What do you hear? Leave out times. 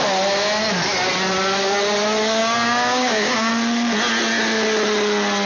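Single-seater formula race car's engine running hard and very loud as it passes. Its pitch climbs.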